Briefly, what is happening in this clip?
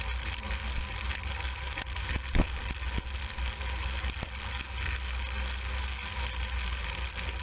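A go-kart's small engine running steadily as the kart drives over snow, with several brief loud low thuds.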